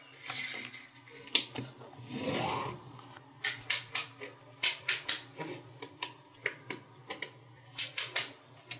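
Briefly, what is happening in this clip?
Small neodymium magnet balls clicking sharply as blocks of them are snapped onto a magnet-ball wall, in irregular bursts of clicks.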